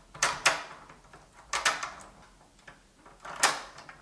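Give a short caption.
Door hardware being worked: a sharp metallic clack as the letterbox flap snaps shut.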